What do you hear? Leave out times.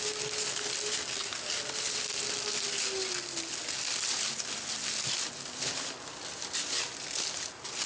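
Ribbon and fabric mesh rustling and crinkling under the hands, a continuous run of small scrapes and crackles as ribbon pieces are gathered into clusters and tucked into the mesh wreath.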